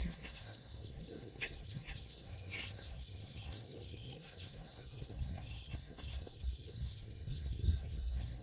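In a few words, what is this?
insect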